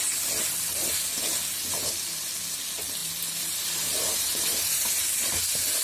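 A wooden spatula stirs and scrapes a thick coconut-and-jaggery filling around a hot pan while the mixture sizzles steadily as it cooks down to thicken. The scraping and sizzling grow louder over the last couple of seconds.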